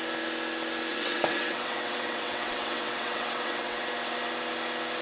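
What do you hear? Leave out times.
Electric wine pump running steadily, a constant hum with several fixed tones, as it fills two barrels at once.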